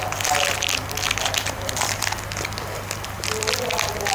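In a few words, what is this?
candy wrapper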